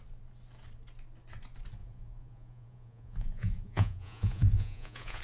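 Trading cards and pack wrapper being handled: sparse soft clicks and rustles of cards being flipped, then a sharp click, a low thump about four seconds in, and louder crinkling and tearing of a pack wrapper near the end.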